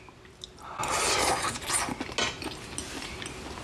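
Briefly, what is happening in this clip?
Close-miked chewing of a mouthful of green beans: soft wet mouth clicks and smacks.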